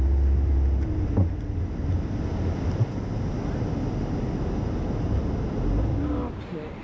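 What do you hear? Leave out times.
Jeep engine running under load with a steady low rumble and a slightly wavering engine note, towing a stuck vehicle through soft sand on a kinetic rope.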